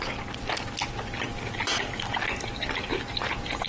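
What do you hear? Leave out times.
Close-miked chewing of malatang.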